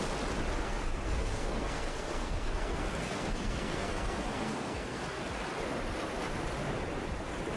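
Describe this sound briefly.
Wind buffeting the microphone over the wash of surf.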